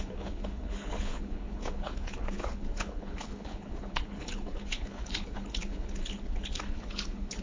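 Close-up chewing of a mouthful of rice and mashed okra: irregular wet smacks and clicks of the mouth, with soft squelches from fingers mixing rice on the plate.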